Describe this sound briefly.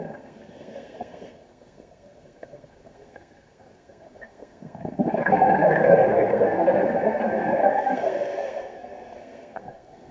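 Scuba regulator breathing recorded underwater.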